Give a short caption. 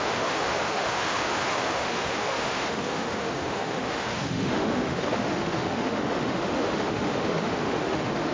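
Helicopter cabin noise in flight: a loud, even rush of wind on the microphone.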